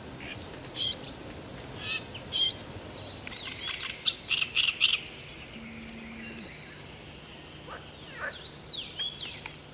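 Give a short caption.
Several small birds calling and singing: sharp, high whistled notes.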